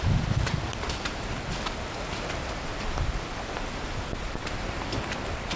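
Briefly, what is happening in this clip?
Steady hiss of rain and rushing floodwater.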